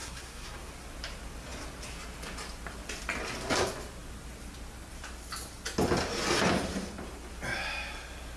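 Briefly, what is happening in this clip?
Scattered knocks, clunks and short scraping slides of a GM 4T45E automatic transmission's aluminium case being turned and handled on a workbench while its oil pan is unbolted and lifted off.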